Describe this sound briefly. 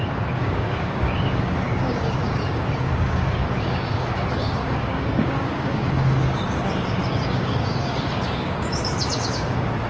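Outdoor ambience: a steady rushing background with birds calling in short trills now and then, and a few brief low knocks late on.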